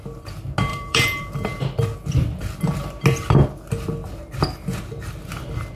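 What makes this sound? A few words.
kitchen knife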